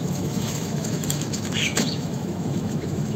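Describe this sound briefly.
Scattered short bird chirps at irregular intervals, with faint soft taps of a small knife cutting fresh herbs on a wooden board.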